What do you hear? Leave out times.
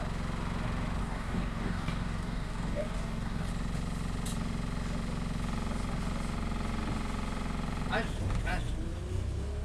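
Bus engine and road noise heard from inside the cabin of a moving bus: a steady low drone.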